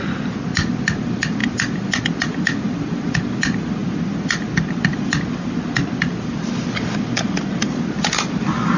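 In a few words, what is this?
stamping block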